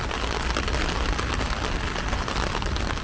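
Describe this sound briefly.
Heavy rain falling on an umbrella held overhead: a steady, dense hiss of many drops, with a low rumble underneath.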